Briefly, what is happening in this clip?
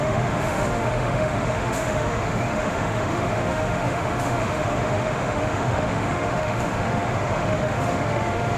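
Steady mechanical drone of heavy engines and machinery, with a constant whine running through it and no change in pace.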